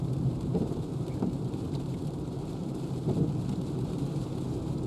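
Inside the cabin of a Renault Zoe electric car on the move in the rain: steady low road and tyre rumble on the wet road with the hiss of rain, and a few thumps.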